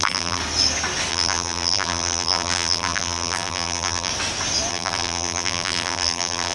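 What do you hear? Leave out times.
Insects chirring steadily in a fast pulsing rhythm, with a few sharp clicks.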